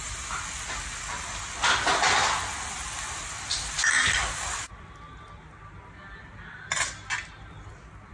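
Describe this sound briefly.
Metal spatula scraping and clacking against a wok while duck-egg strips and pickled cabbage are stir-fried, over a steady light frying hiss.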